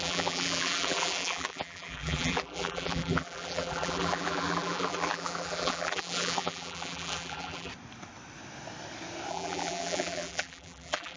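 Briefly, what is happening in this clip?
Skateboard wheels rolling on concrete with a continuous rumbling roll. It is broken again and again by sharp clacks of the board: tail pops and landings as tricks are done on the ramps.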